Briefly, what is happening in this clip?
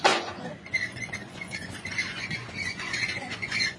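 Steel pipe being handled.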